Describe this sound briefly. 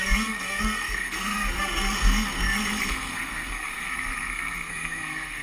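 Kawasaki 85cc two-stroke motocross bike engine at race pace, revving up and dropping back again and again as the throttle is worked through the gears. Wind buffets the helmet-mounted microphone, and low knocks come through from the track bumps.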